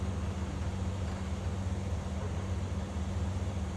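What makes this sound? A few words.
forklift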